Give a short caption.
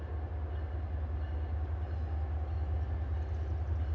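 Empty intermodal well cars rolling past on the rails.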